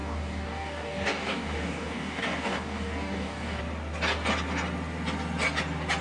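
Kubota KX91-2 mini excavator's diesel engine running steadily, with sharp scrapes and clacks of the steel bucket working gravel and stones: a few about a second in, then a quick run of them in the second half.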